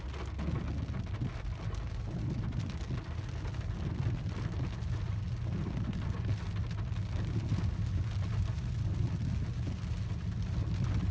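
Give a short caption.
Heavy rain falling on a Peugeot 408's windshield and roof, heard from inside the cabin.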